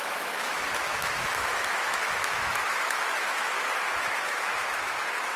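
Congregation applauding: many hands clapping in a steady, even patter, the listeners' agreement with the preacher.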